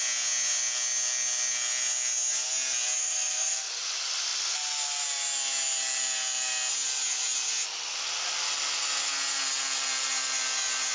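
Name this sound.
angle grinder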